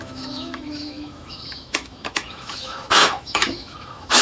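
A handful of short, sharp scrapes and knocks, the loudest about two and a half seconds in, as mud and small stones are cleared out of a Razor electric scooter's drive cog.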